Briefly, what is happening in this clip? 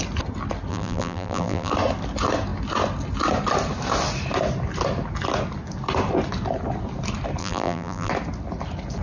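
Dogs eating.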